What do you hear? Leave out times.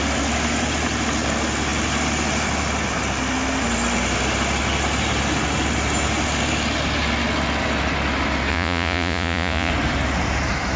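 Heavy diesel engine of earthmoving machinery running steadily with a deep low rumble and a faint wavering high whine above it.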